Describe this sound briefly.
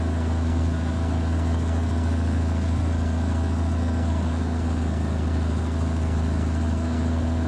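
1955 Chevrolet 6100 truck's straight-six engine idling steadily, freshly running on a rebuilt carburetor and a new fuel pump.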